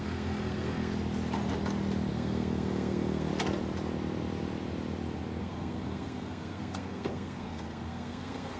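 Caterpillar 320D hydraulic excavator's diesel engine running steadily while the machine works, with a few sharp metallic clanks; the loudest is about halfway through.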